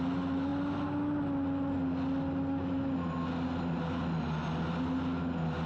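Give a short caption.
Unlimited hydroplane's Lycoming T55 turbine engine running, heard from the cockpit: a steady droning tone that rises and falls slightly over a continuous rushing noise.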